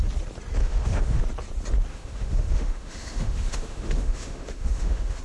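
Wind buffeting the microphone in gusts, with footsteps in snow about once a second.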